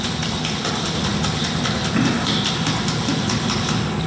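Water and calcium hydroxide powder being shaken hard in a capped plastic juice bottle: a quick, rhythmic sloshing, several strokes a second. The powder is mixing into the water to form the milky suspension that becomes limewater.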